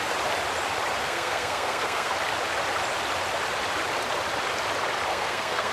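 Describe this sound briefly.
Steady rushing of flowing floodwater.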